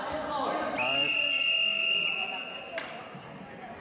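A referee's whistle blown in one long, steady blast of about two seconds, stopping the wrestling bout; voices in the hall just before it.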